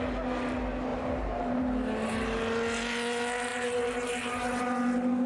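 Race car engines running at speed, holding a steady note, with a louder rush as a car goes by from about two to five seconds in.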